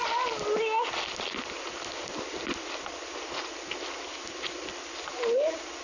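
A dog whining once, a wavering call lasting under a second, near the start, with scattered sharp clicks around it.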